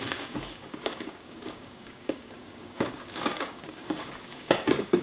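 Trading cards and pack wrappers being handled: scattered light taps, clicks and rustles, with a quick run of sharper clicks near the end.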